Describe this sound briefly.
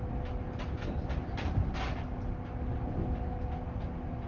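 Running sound inside a JR East 205 series 5000 subseries motor car with a Toyo IGBT-VVVF inverter, cruising at steady speed: wheel-on-rail rumble under a steady, unchanging whine from the traction equipment.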